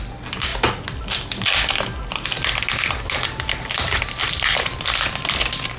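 Foil wrapper of a Pokémon card booster pack crinkling as it is handled, in irregular crackles with a sharper, louder crackle about one and a half seconds in.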